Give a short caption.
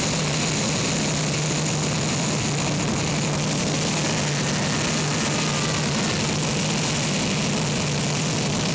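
The Green Mamba jet dragster's jet engine spools up.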